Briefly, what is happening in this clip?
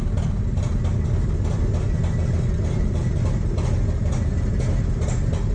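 1994 Harley-Davidson Road King's 80-inch Evolution V-twin, breathing through a CV40 carburetor and a Screamin' Eagle 2-into-1 exhaust, idling steadily.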